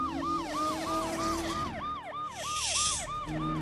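Police car siren in fast yelp mode, its pitch rising and falling about three times a second, with a brief hiss near the end.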